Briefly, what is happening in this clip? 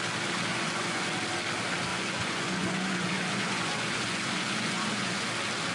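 Pond aerator fountain splashing: a steady, even hiss of falling water, with a faint low hum under it.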